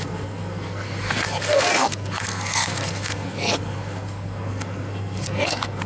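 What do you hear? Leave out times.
Plastic toy fruit halves being cut with a plastic toy knife and pulled apart along the seam.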